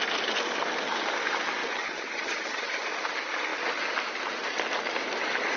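Wind rushing over the microphone and mountain-bike tyres rolling on a dirt trail at speed, a steady rushing noise with a few small clicks and rattles.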